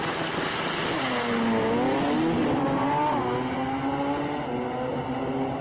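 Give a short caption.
Drag race cars launching.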